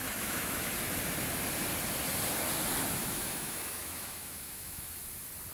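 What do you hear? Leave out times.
Ocean surf: a wave builds and breaks on the beach.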